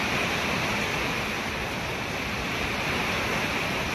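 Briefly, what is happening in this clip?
Rain falling heavily and steadily: an even hiss of water.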